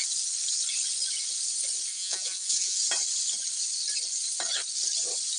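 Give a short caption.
Raw pork pieces hit hot oil in a steel wok and start sizzling loudly, the sizzle easing slowly as they fry. A metal spatula begins scraping and clacking against the wok.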